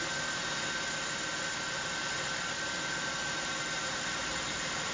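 Steady, even hum and hiss with a faint high-pitched whine running through it.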